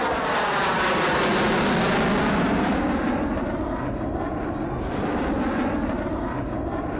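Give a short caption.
F-22 Raptor fighter jet making a low pass.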